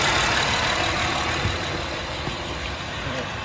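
Honda Odyssey's V6 engine idling steadily, heard from above the open engine bay.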